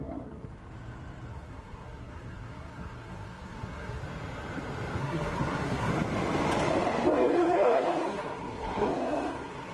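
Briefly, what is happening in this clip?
State Railway of Thailand diesel train running with a low engine rumble.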